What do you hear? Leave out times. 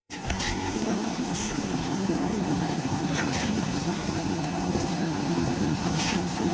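Gas burner running under a large aluminium cooking pot: a loud, steady, even rushing noise with the curry coming to the boil.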